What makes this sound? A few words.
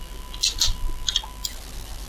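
computer mouse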